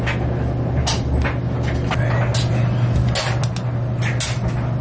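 A steady low machine hum, with irregular sharp clicks and taps as the dial and buttons of a Maytag top-load washing machine's control panel are set.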